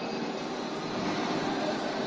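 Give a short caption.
Large CNC machine's swivelling milling head indexing round 180 degrees.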